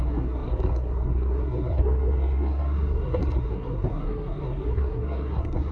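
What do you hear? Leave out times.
Car engine and road noise heard from inside the cabin as the car accelerates out of a slow curve.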